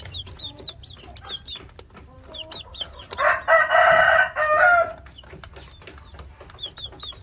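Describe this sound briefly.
Chickens in a coop.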